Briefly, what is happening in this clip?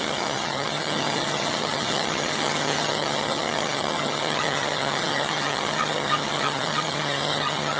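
Ocean surf washing steadily against a rocky shore, with no single wave crash standing out.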